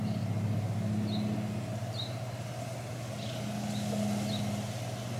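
Outdoor ambience: a steady low mechanical hum, with small birds giving short high chirps every half second to a second.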